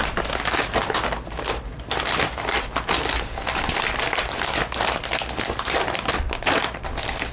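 Clear plastic packaging bag crinkling and rustling in the hands as it is opened and the folded fabric bag inside is pulled out, in an irregular run of crackles.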